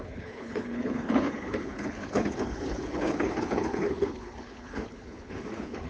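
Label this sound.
wind noise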